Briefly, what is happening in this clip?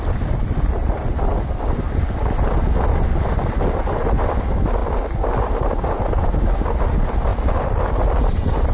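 Steady wind buffeting the camera microphone at riding speed, over the rumble of mountain-bike tyres rolling on a dirt road.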